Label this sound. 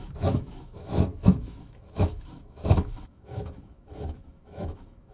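wood gouge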